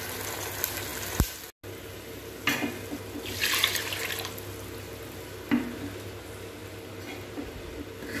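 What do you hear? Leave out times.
Ground masala paste sizzling in hot oil in a frying pan, with a few sharp clicks.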